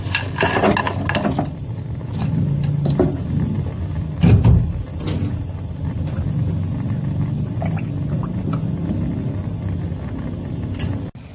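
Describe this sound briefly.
Frozen dumplings dropped into broth in a stainless steel pot.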